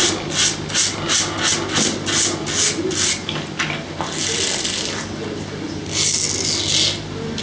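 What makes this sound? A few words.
safety razor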